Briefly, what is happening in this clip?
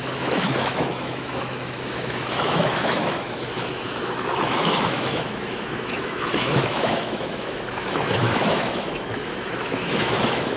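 Wind buffeting the microphone over small waves washing onto a sandy shore.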